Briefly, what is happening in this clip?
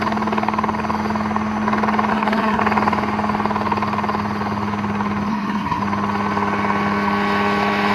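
Mosquito ultralight helicopter running steadily, its engine and rotor giving a constant hum that swells a little now and then.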